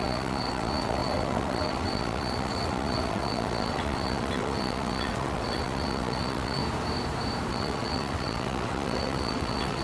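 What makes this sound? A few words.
insect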